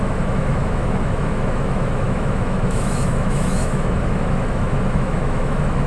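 Steady low rumble of the Mini Cooper's engine idling, heard from inside the cabin. About two and a half seconds in, a brief high-pitched two-part chirp with falling pitch.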